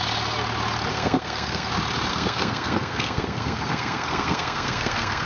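Ford Major tractor engine running steadily under load as it pulls a mounted plough through the soil, with irregular knocks or gusts over it from about one and a half seconds in.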